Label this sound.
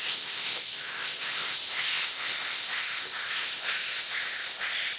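steam locomotive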